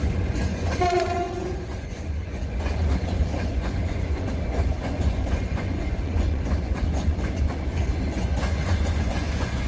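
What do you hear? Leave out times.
A VL80T electric locomotive and its freight train of gondola wagons and tank cars passing close by: a heavy, steady rumble of wagon wheels clicking over rail joints. Steady humming tones sound while the locomotive goes by in the first part.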